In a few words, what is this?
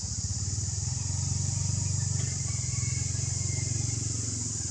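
vehicle engine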